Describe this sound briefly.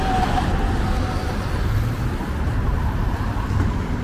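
City road traffic passing: a steady rumble of cars and buses.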